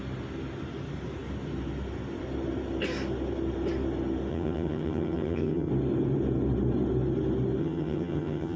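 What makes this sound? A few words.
airplane engine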